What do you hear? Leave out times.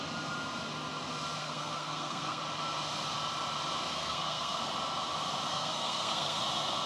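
Spirit Airlines Airbus A320-family jetliner on approach to land, its engine noise growing steadily louder as it nears.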